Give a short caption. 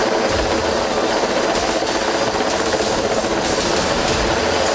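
Heavy-lift helicopter hovering close overhead: a loud, steady drone of rotor and engine, with a thin high whine.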